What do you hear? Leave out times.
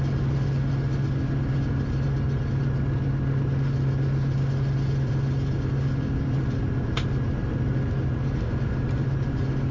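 Class 311D "Batman" diesel-electric locomotive's engine running steadily, heard inside the driver's cab as a loud, even low hum.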